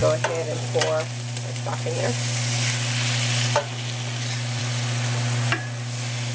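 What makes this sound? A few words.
frying food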